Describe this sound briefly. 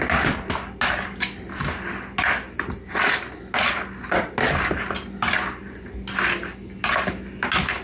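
Metal fork clinking and scraping against a bowl in irregular strokes as seasoned oxtail pieces are tossed and coated.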